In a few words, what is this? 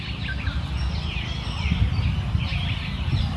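bird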